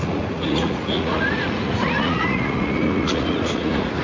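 Wooden roller coaster train running along its wooden track, a steady rushing rumble, with background voices and a few faint high cries about halfway through.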